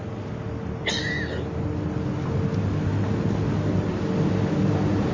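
Car engine and tyre hum heard from inside the cabin as the car drives up the ramp into a ferry's enclosed car deck, a steady low hum that grows louder as it goes in. About half a second in, a short high squeal cuts through.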